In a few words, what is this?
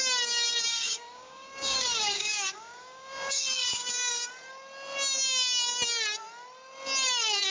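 electric planer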